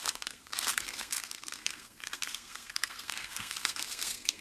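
Thin clear plastic bag crinkling as it is handled and cut open with scissors, a continuous run of irregular crackles.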